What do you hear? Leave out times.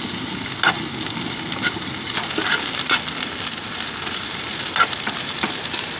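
Sliced onions sizzling in a frying pan on a wood-burning stove, stirred with a metal spoon and tongs that click and scrape against the pan. The clicks come at irregular moments.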